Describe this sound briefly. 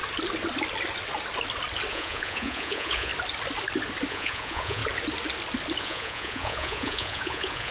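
Shallow stream running over rocks: a steady rush of trickling, splashing water.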